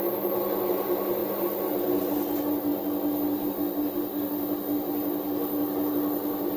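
Upgraded MN80 benchtop lathe running: a steady electric motor hum with a faint high whine, joined by a further steady tone about two seconds in.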